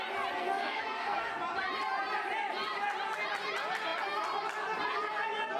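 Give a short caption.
Crowd of spectators around a boxing ring, many voices talking and calling out at once, overlapping into one continuous babble.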